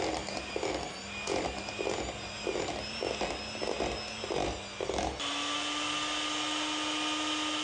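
Electric hand mixer running, its beaters churning thick brownie batter with chunks of cooking chocolate in a stainless steel bowl. The motor whine pulses about twice a second, then a little over halfway through it settles into a steady, even whine.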